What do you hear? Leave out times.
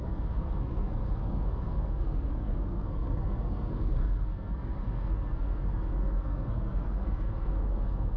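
Steady low rumble of a car cruising at motorway speed, heard from inside the cabin: tyre and engine noise.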